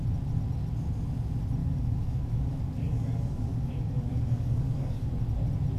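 Steady low background rumble, with no gunshots.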